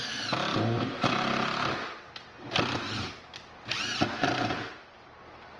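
Cordless drill driving screws into wood blocking: one run of about two seconds with the motor whining up in pitch, then two short bursts a second or so apart.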